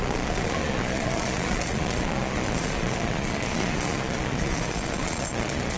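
Citrus washing and packing line running, a steady dense clatter of conveyor rollers and machinery carrying oranges.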